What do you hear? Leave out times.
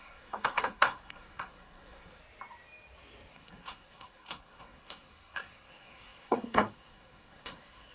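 Scattered clicks, ticks and taps of a hand tool working on a chainsaw's bar mount.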